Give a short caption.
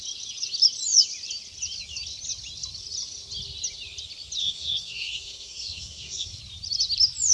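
Several small birds singing and calling together in a dense chorus of high chirps and trills.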